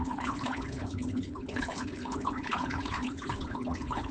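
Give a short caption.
Steel pedicure tools, a nail pick and nail nippers, scraping and clicking at the edge of a big toenail as a steady crackle of small irregular clicks, over a constant low hum.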